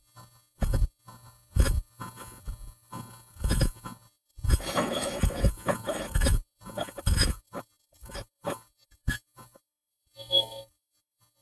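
Automatic disposable face mask production line running: regular mechanical clacking from its cycling stations. From about halfway through, the clatter is less regular, with brief high-pitched tones.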